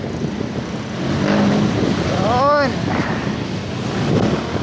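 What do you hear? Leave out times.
Small motorcycle being ridden in night traffic.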